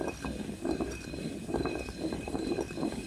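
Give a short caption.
Basalt stone hand mill (quern) being turned by its wooden handle: the upper millstone grinds against the lower one with a continuous gritty rasp and many small clicks as grain is milled into meal.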